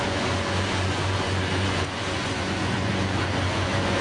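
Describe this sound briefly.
Hitachi Zaxis 470LCH long-front demolition excavator's diesel engine running steadily under load, with crunching and scraping of concrete as its grapple breaks away a building facade. Thin high squeals come and go over the engine hum.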